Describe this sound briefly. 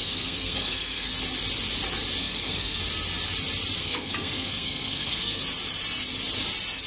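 Woodmaster automatic corner-block cutting saw running, its circular-saw motor humming steadily under a constant hiss while it cuts small wooden trapezoid blocks.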